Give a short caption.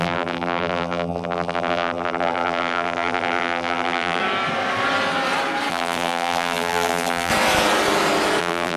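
A pack of four-cylinder dash-series stock cars racing around a paved oval track.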